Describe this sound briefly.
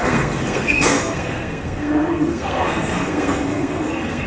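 London Underground station ticket hall: a steady low rumble with footsteps and a crowd murmuring.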